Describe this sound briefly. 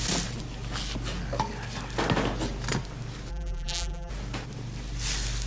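Scattered knocks and rustling over a steady low hum.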